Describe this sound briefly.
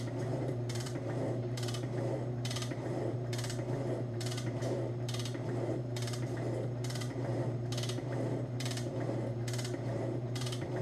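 Ammco 7-inch metal shaper running.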